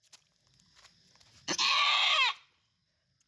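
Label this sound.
goat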